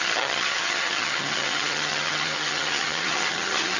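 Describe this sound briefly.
LBL Brenta CD horizontal band sawmill running: steady, loud machinery noise as the log is turned and set on the deck.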